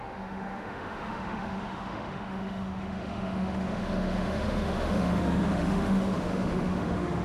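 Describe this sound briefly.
Heavy trucks and cars passing on a highway.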